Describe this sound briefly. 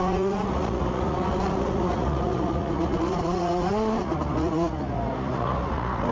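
Dirt bike engine, heard close from a camera mounted on the bike, revving hard and dropping back over and over as the rider accelerates, shifts and rolls off the throttle around the motocross track.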